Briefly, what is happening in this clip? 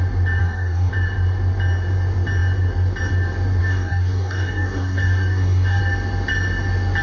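MBTA F40PH-3C diesel locomotive passing at speed.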